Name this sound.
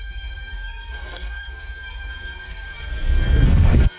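drone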